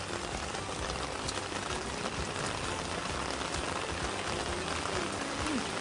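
Steady rain falling on garden plants and surfaces, an even hiss of many drops.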